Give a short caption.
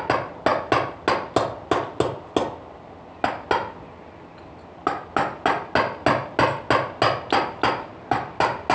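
Carver's round dummy mallet striking a tungsten-carbide chisel to cut limestone.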